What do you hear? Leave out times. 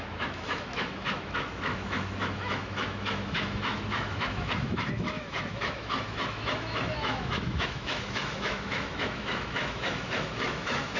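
Norfolk and Western 611, a J-class 4-8-4 steam locomotive, approaching under power.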